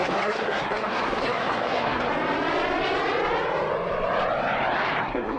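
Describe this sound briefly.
Subsonex JSX-2 mini-jet's small turbojet engine running steadily through an aerobatic pass, a loud, continuous rushing roar.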